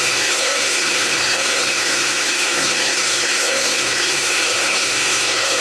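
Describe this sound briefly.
Iroaster600 coffee roaster running: its motor hums steadily while green coffee beans tumble and rub against the drum with an even hiss. The beans are still green early in the roast, and no cracking is heard yet.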